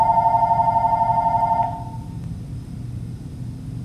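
Telephone ringing: a single ring of about two seconds, a rapidly pulsing tone that stops abruptly, signalling an incoming call.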